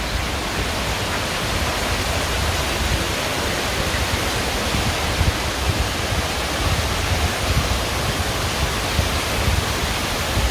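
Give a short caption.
Stream water rushing steadily, with a low rumble underneath.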